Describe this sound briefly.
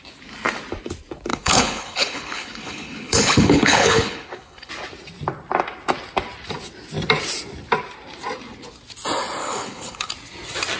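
A run of scattered knocks and clicks.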